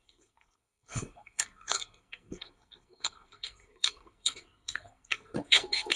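Two people eating mutton curry and rice by hand: chewing with many short mouth clicks and lip smacks, starting about a second in and coming thicker near the end.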